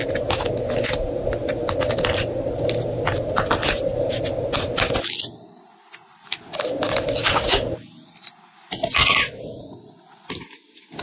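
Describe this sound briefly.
Close-up handling sounds of fingers and nails on hard plastic slime containers and cube trays: scattered sharp clicks and crackles.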